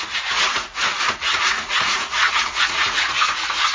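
A cat digging in a plastic litter box, its paws raking through rod-shaped pellet litter in quick, repeated scraping strokes.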